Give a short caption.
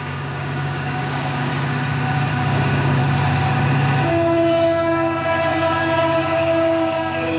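FEPASA diesel locomotive D2363 approaching and passing under power.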